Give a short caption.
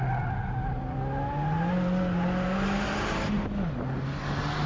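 Subaru WRX's turbocharged flat-four engine heard from inside the cabin while driven hard: its revs climb and drop several times, over a constant rush of tyre and road noise.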